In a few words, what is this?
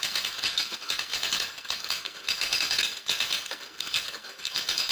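clicking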